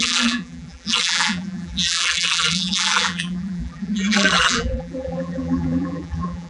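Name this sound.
plastering trowel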